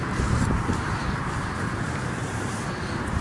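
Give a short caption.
Soil being scraped and dug out of a small hole with a shovel and gloved hands, over steady wind noise on the microphone.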